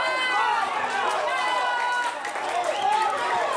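Several voices shouting excitedly over one another, cheering a goal.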